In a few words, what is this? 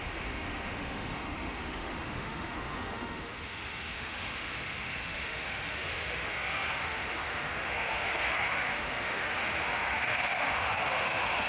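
jet airliner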